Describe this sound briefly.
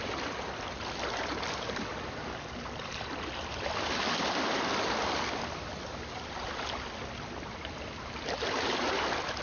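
Ocean surf breaking and washing up the shore.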